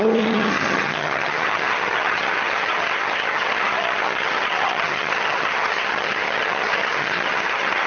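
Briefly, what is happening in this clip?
An audience applauding steadily, many hands clapping at once.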